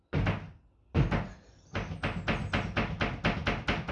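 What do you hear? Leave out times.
Kitchen cupboards being smashed.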